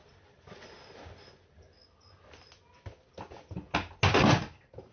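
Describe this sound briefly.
Paper and packaging rustling softly as a parcel is unwrapped.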